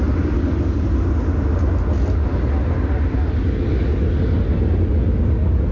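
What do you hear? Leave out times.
Steady low rumble of race car engines running at a dirt track, unchanging throughout.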